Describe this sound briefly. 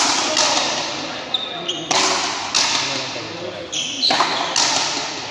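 Frontenis rally: racquets striking the small rubber ball and the ball smacking off the frontón wall and floor in quick, irregular cracks, each echoing in the large walled court. Voices talk underneath.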